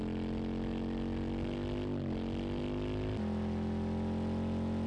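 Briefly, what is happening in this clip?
Harley-Davidson Sportster Forty-Eight's air-cooled 1200 cc Evolution V-twin held at high revs for a burnout, the pitch climbing and stepping up a few times.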